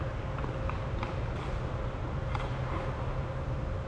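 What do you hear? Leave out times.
Ice hockey rink ambience: a steady low rumble with a faint steady hum, and scattered faint clacks of sticks and puck on the ice.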